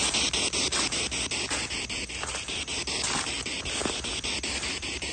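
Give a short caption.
Spirit box sweeping through radio frequencies.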